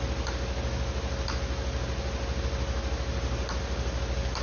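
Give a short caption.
Seven scattered single clicks as a laptop's pointer is clicked and dragged to rotate an image on screen, over a steady low hum.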